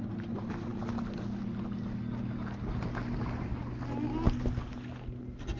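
Steady low hum of a bow-mounted electric trolling motor, with wind on the microphone and water noise. A sharp click comes about four and a half seconds in.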